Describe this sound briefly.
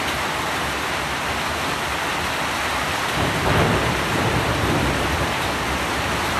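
Steady heavy rainfall, an even hiss of rain.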